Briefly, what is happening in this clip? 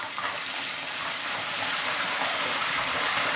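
Hot oil sizzling in a wok as green chillies and curry leaves fry among golden-brown onions for a tadka (baghar), stirred with a spoon.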